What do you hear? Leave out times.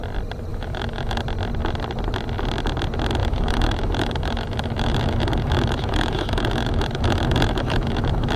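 A car driving slowly over a rough, broken dirt road, heard from inside the cabin: the engine and tyres give a steady rumble, with frequent sharp knocks and rattles from stones and the suspension.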